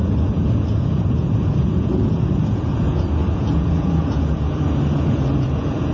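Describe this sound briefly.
Sheffield Supertram running along its track, heard from inside the car.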